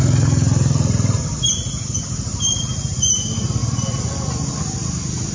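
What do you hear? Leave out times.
A steady, high-pitched insect chorus runs throughout.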